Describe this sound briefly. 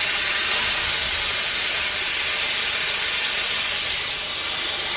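Liquid carbon dioxide from a pressurised cylinder blasting out of an open valve and pipe, a loud, steady hiss as it flashes to gas. The rapid evaporation chills the pipe until it frosts white.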